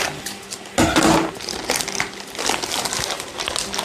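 Plastic product packaging crinkling and rustling as it is handled and pulled open by hand, with a loud burst of crinkling about a second in.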